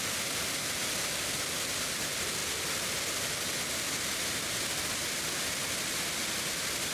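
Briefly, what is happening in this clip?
Ladybower Reservoir's bellmouth overflow spillway at full flood, the full reservoir pouring over the rim and down the shaft in a steady rush of falling water.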